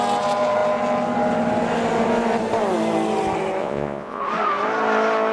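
Racing car engines running at high revs on the circuit. The note drops in pitch about two and a half seconds in, then after a brief lull a different engine note takes over and rises slightly.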